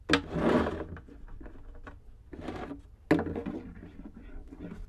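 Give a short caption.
Hands working a red plastic one-gallon gas can and its screw cap with fuel tubing and a filter.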